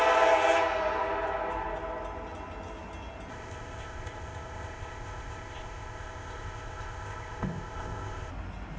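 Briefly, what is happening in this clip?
Multi-tone air horn of an approaching ex-Conrail EMD SD60M diesel freight locomotive: two long blasts from a distance.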